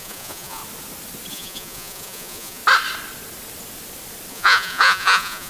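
Common raven calling: one harsh call about two and a half seconds in, then three more in quick succession near the end.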